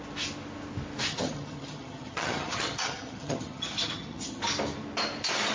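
A series of sharp metallic knocks and clatters as kitchen utensils and containers are handled and set down, the loudest about two and a half seconds in and again near the end, some ringing briefly. A steady low hum runs underneath.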